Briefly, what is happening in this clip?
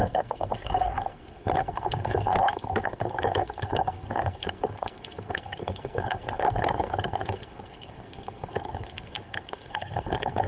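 Underwater sound picked up through a diving camera's housing: scattered clicks and crackles in the water.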